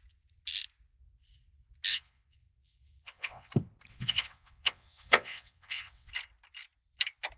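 Socket ratchet with a 21 mm socket clicking as the upper control arm bolts are tightened: a couple of short clicks at first, then quick runs of clicking from about three seconds in.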